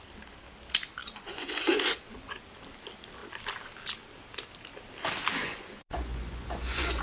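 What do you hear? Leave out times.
Close-miked eating sounds: chewing and biting with wet mouth noises.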